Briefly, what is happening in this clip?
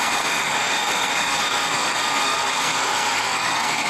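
Small handheld hair dryer switched on with a click.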